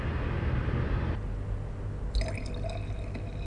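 White wine being poured from a bottle into a wine glass, with a short sharp click about two seconds in.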